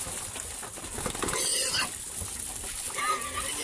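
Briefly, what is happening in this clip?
Whey pouring from a hose and splashing over a crowd of pigs at a feed trough, with the pigs feeding and grunting.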